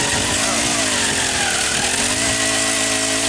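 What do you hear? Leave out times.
Gas-powered ice auger's small engine running hard as it drills through lake ice, its pitch dipping and recovering several times as the bit bogs under load.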